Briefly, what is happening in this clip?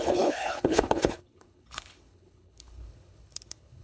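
Chef's knife slicing through a head of red cabbage on a wooden cutting board.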